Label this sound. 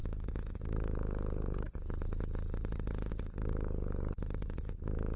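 cat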